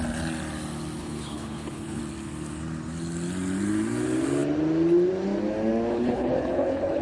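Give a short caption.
Lamborghini V12 supercar engine running low and steady.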